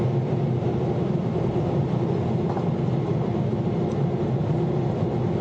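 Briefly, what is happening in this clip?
Steady, loud cabin noise of a Boeing 777-300ER airliner on approach, heard from a window seat beside the wing: the even roar of airflow and the GE90 turbofan engines running.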